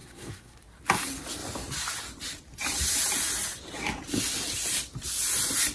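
Paper crackles sharply as a sheet of construction paper is folded about half a second in. A hand then rubs across the folded sheet in several strokes, pressing the wet paint inside into a mirror print.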